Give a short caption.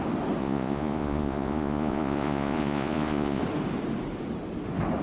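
Ocean surf: a continuous rush of waves that swells and ebbs as sets come in.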